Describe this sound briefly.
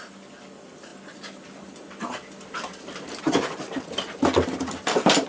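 A labradoodle and a basset hound play-fighting, making a run of short, sharp dog sounds and scuffling.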